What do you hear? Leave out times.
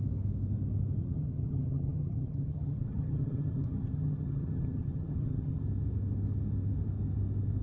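Cabin noise of an ATR 72-600 turboprop airliner in flight: the steady low drone of its propellers and engines heard from inside the cabin, with a faint steady whine above it.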